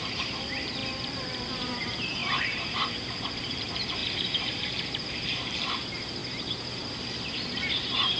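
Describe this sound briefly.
Chorus of wild birds chirping and calling, many short, high calls scattered throughout, over a steady high-pitched insect drone. Rapid trilled pulses recur now and then.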